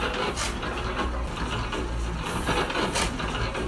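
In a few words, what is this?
printing press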